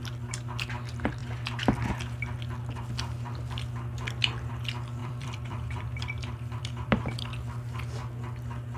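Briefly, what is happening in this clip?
Close-up eating sounds of several people chewing grilled barbecue skewers and rice eaten by hand, with wet mouth noises and scattered sharp clicks and taps, over a steady low hum.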